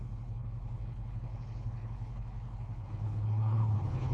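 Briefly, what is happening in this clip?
V8 engine of a 1964 Pontiac GTO convertible running under way, heard from the open cabin.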